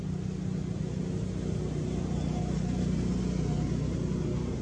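Low, steady engine hum that swells in the middle and eases off near the end.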